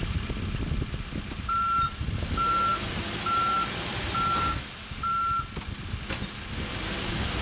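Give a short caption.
2013 Case 580N backhoe loader's diesel engine running as the machine is driven, with its back-up alarm sounding in three runs of about five evenly spaced beeps.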